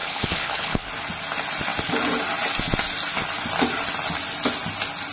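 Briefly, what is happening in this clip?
Chopped onions, green chillies and curry leaves sizzling in hot oil in a thick-bottomed metal pan, stirred with a steel spoon that clicks and scrapes against the pan, as the onions turn golden.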